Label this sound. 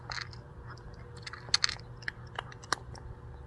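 cat eating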